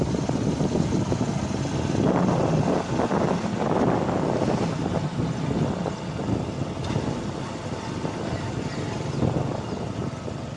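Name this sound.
wind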